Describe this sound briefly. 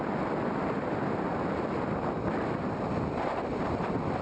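Onboard sound of a Skywalker FPV model plane in level flight: a steady, unbroken rush of airflow and propeller noise picked up by the GoPro Hero2 on board.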